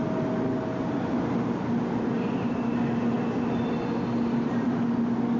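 Steady hum of a 700-series Shinkansen train standing at the platform, its onboard equipment running, with a low droning tone over an even whir.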